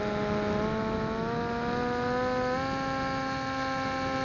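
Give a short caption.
PopWing flying wing's electric motor and propeller whining steadily in flight, picked up by the camera on the airframe with wind noise.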